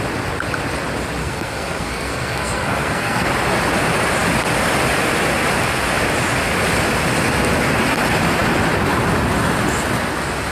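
Sea surf washing and breaking over a rocky shore, a steady rushing that swells a little midway and eases again, with a few brief faint clicks.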